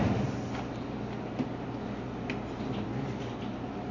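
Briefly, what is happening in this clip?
Seibu 2000 series electric train standing at a station with a steady hum from the car's equipment.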